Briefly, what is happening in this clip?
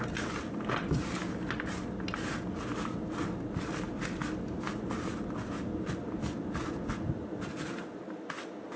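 Hand tossing oiled, seasoned spiralized sweet potato curls on a metal sheet pan: continuous soft rustling and squishing with many small clicks.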